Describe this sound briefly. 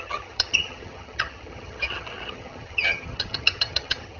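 Cockatiel giving a few short chirps that fall in pitch.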